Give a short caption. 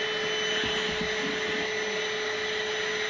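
Vacuum cleaner running steadily with a high motor whine while a fabric car seat is vacuumed.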